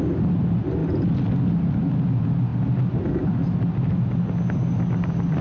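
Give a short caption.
Roller coaster train running along its steel track, a steady low rumble of wheels on the rails with occasional small clacks.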